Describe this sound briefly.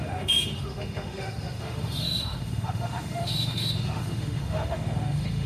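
A man talking over a steady low rumble of road traffic, with several short vehicle horn toots scattered through.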